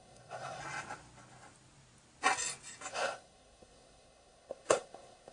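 Clear plastic tub enclosure handled and its lid worked open: two spells of plastic rubbing and scraping, the second louder, then one sharp plastic click about four and a half seconds in.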